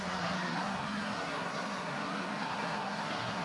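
Wheel loader's diesel engine running steadily as it pushes against a leaning wooden grain elevator to topple it, with an even engine note that shifts slightly near the start and near the end.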